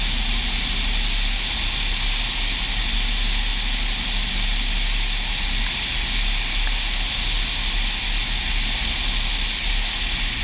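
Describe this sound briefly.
Single-engine Cessna's piston engine and propeller running steadily in low flight, with heavy wind rush and buffeting on the outside-mounted camera.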